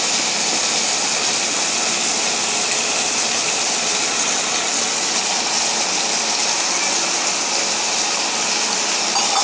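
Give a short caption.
Chopped vegetables and spices sizzling steadily in hot oil in a wok while being fried. A spoon taps sharply against the pan a few times.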